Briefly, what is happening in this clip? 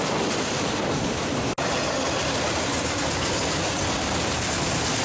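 Freight train of autorack cars rolling past close by: a steady rumble and rattle of steel wheels on the rails.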